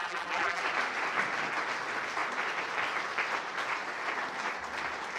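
Audience of a few dozen people applauding steadily in a lecture hall, fading out at the very end.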